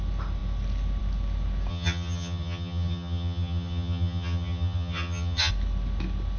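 Eating-by-hand sounds: fingers mixing rice and food on a ceramic plate, with small scattered clicks and one sharp tap on the plate about five and a half seconds in, over a steady low hum.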